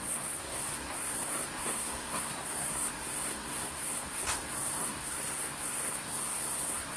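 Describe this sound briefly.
Hornby Jouef HO-scale 141 TA model steam locomotive running slowly on analogue power.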